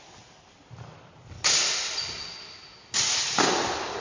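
Steel longswords clashing blade on blade. A sharp strike about one and a half seconds in rings on with a thin, steady high tone, then two more clashes follow in quick succession about a second and a half later, each dying away slowly in the large hall.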